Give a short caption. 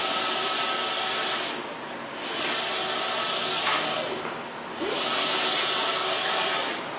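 StormJet wide-format solvent inkjet printer with Spectra Polaris 512 printheads printing: the print carriage sweeps across the media with a steady hiss and a motor whine.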